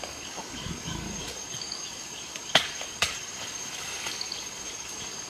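Rainforest insects droning in a steady high-pitched hum, with a brief low rumble about a second in and two sharp snaps close together about three seconds in.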